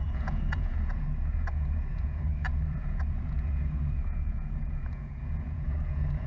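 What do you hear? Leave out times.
Steady, loud wind rumble buffeting the camera microphone as a paraglider flies along, with scattered faint clicks.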